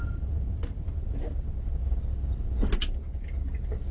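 Small knocks and clicks of bottles being moved about in a refrigerator door shelf, with one sharper knock about three seconds in, over a steady low rumble.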